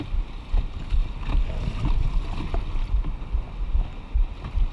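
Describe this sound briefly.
Whitewater rapids rushing and splashing around an open canoe as it is paddled through, with wind buffeting the microphone.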